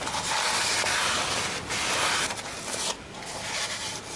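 A Scotch-Brite scouring pad scrubbing carbon deposits off the piston tops in the bores of a Ford Falcon straight-six engine block, in several uneven strokes. The strokes are loudest during the first second or two.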